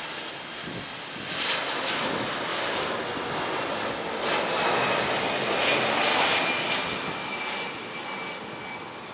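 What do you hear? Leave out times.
Boeing 767-300ER airliner's twin jet engines on final approach, passing low overhead.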